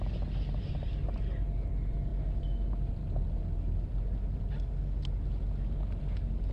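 Fishing boat's engine running with a steady low drone. A baitcasting reel is cranked at the start, its winding ticks stopping after a second or so.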